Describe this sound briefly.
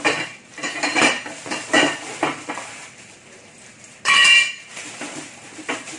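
Clear polythene wrapping crinkling and rustling as it is pulled off the moulded plastic parts of a folding table mate, with the parts knocking and clattering against each other.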